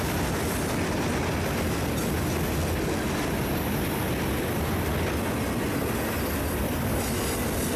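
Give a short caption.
Freight train's loaded flatcars and centerbeam lumber cars rolling past at close range, a steady loud rumble and clatter of steel wheels on rail.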